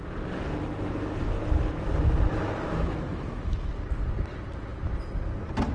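A vehicle engine running with a steady low rumble, growing a little louder about two seconds in.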